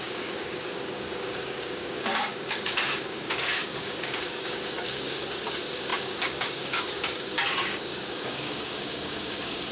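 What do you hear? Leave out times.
Gopchang (intestines) and vegetables sizzling on a hot flat steel griddle while a metal spatula scrapes and turns them, with repeated scrapes and clacks against the plate.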